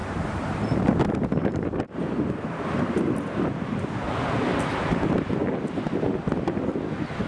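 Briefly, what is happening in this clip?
Wind buffeting the camera's microphone: a loud, steady rumble with frequent brief dropouts.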